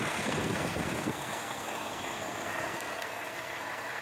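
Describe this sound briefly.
Truck engine running steadily, with wind buffeting the microphone in irregular gusts.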